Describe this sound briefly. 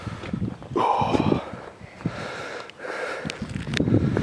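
Indistinct, low talk between people, with scattered clicks and rustles of gear being handled.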